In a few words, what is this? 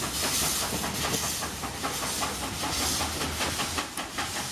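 steam locomotive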